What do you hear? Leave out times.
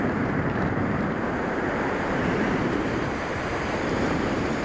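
Steady rush of airflow over a Multiplex Heron RC glider and its onboard camera as it glides, with no motor heard. A faint high whistle comes and goes several times.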